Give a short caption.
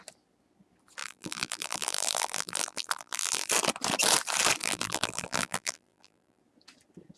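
A sealed box of 2016 Panini Infinity football cards being opened by hand.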